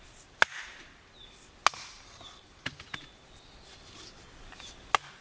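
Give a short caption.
Hatchet with its blade wedged in a small log, knocked down onto a wooden chopping block to split the log: a series of sharp wooden knocks, irregularly spaced.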